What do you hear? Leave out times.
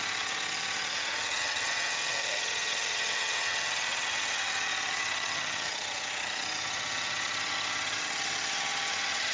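Baby Lock Enterprise ten-needle embroidery machine running steadily, sewing a satin-stitch border around the frame of a hooped design.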